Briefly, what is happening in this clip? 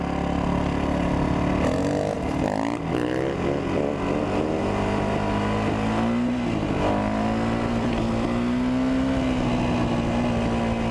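Honda 450 dirt bike's single-cylinder four-stroke engine running under the rider, heard from on board.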